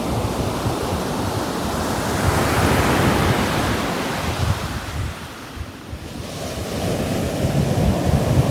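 Ocean surf breaking and washing up the beach, with wind rumbling on the microphone. The surf eases to its quietest a little past the middle, then builds again as the next wave breaks.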